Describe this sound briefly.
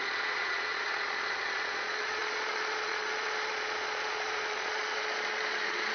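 Electric jigsaw starting up and cutting through a softwood board with a steady whine.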